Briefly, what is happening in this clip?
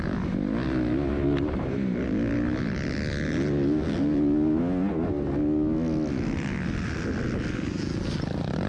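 Dirt bike engine at race pace, heard from the bike's onboard camera: its pitch climbs and drops back over and over as the throttle is worked and gears are shifted, over a steady rush of wind and track noise.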